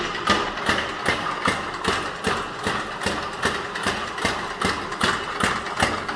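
Benchtop laboratory vibrating machine, loaded with a clay sample, starts suddenly and runs with a fast, even rhythm of knocks and rattles.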